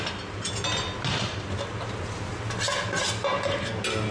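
Utensil clinking and scraping against a pan as dried macaroni snacks are mixed with salty-spicy seasoning. A few separate clinks come first, then a quicker run of clattering near the end.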